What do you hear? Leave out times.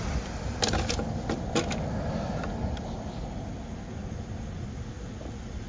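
Hands handling an RC hydroplane with its hatch open.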